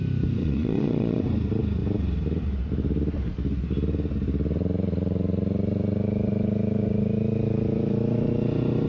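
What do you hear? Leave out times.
Kawasaki Ninja 250 FI parallel-twin engine through an Austin Racing aftermarket exhaust, pulling hard while riding.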